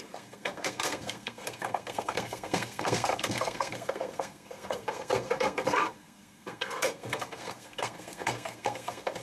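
A hand screwdriver working small screws out of a hard plastic casing: irregular clicks, ticks and scrapes of the tool and fingers on the plastic grille, with a couple of short pauses.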